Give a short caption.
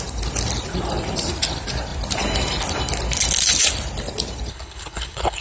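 Paper and tape wrapping being picked at and peeled off a small object by hand: faint crinkling throughout.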